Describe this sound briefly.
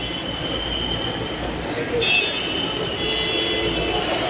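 A passenger train moving, with a steady low rumble and high-pitched whines from the wheels on the rails.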